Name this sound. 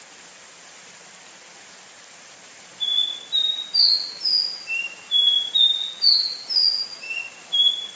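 songbird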